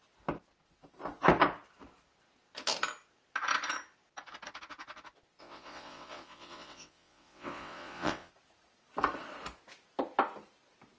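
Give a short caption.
A series of separate knocks, clinks and short rattles as plywood trunnion parts, metal bolts and washers are handled and fitted together.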